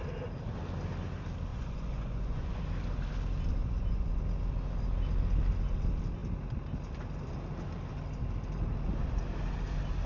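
Wind buffeting the microphone on a yacht under way, over a low steady drone and the wash of water along the hull.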